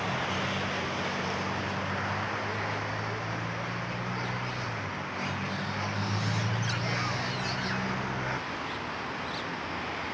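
A motor vehicle's engine running steadily at idle over outdoor background noise, with the engine hum cutting off suddenly about eight and a half seconds in.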